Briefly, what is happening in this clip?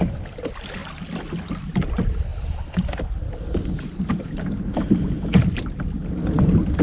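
Water lapping and splashing against a kayak's hull as the kayak moves and turns, with a low wind rumble on the microphone and scattered small knocks.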